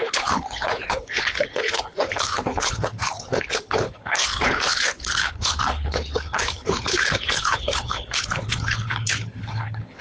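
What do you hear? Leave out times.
Close-up eating sounds: crunching and chewing of noodle-topped golgappa (fried puri shells), with wet slurps as strands of spaghetti noodles are sucked into the mouth.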